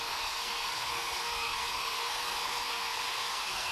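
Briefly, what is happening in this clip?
Angle grinder with a wire wheel running steadily, scouring surface rust off a cast-iron engine frame: a constant motor whine under a dense scratching hiss.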